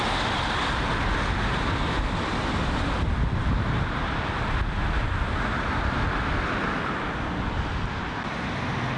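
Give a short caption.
Road traffic at a roundabout: diesel lorries and cars passing, the lorry engines rumbling as they pull round.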